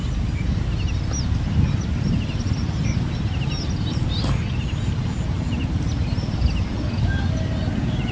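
Small birds chirping in short repeated trills over a steady low rumble, with one sharp click about four seconds in.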